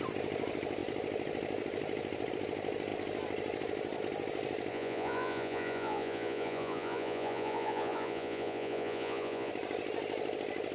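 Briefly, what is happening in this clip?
Amusement ride's drive motor starting up and running with a loud, steady hum as the rotating kangaroo ride turns. Voices call out now and then over the hum.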